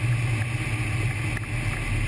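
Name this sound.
microlight engine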